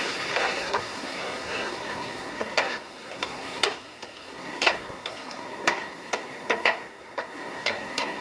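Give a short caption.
Flat metal spatula stirring and scraping thick, nearly done ash gourd halwa around a large metal pot, with irregular scrapes and knocks against the pot. Beneath them the mixture sizzles steadily as it cooks.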